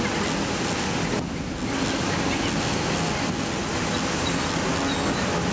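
Steady rumble of a heavy diesel engine running under a loud, even rushing noise, as from heavy tow-truck wreckers powering their booms during a lift.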